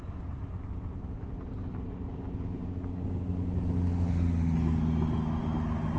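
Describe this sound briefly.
Double-stack container freight train rolling across a bridge, a continuous low rumble, while road vehicles pass underneath.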